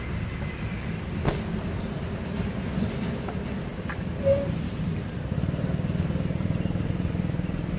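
Steady high-pitched drone of insects over a low background rumble, with one sharp click about a second in and a short squeak about halfway through.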